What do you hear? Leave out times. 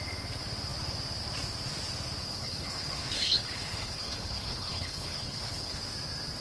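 Steady high-pitched drone of insects in the forest.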